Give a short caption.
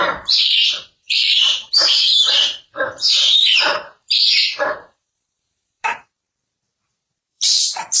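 Baby macaque screaming in a fast run of short, high-pitched shrieks.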